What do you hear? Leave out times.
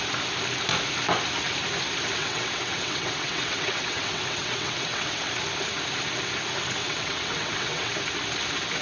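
Flour-dredged cube steaks frying in the oil of a Presto fryer: a steady sizzling hiss.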